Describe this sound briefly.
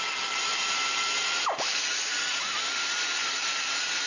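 Air die grinder spinning a carbide burr against the cast-iron intake port of a small-block Chevy cylinder head: a steady high whine over a hiss of cutting.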